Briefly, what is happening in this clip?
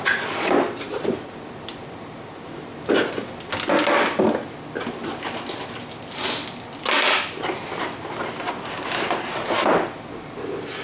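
Irregular knocks, taps and clatters of a wooden-stocked airsoft rifle and its cardboard box and pulp insert being handled as the rifle is unpacked.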